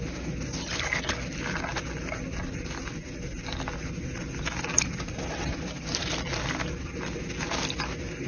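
A hand stirring and scooping soaked adzuki beans in a bowl of water: faint wet sloshing and the soft clicking of beans against each other, with one sharper click a little over halfway through.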